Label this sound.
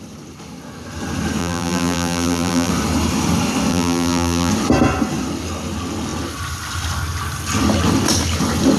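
water tap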